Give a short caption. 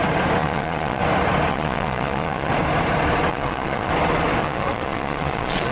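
Heavy diesel vehicle engine idling steadily.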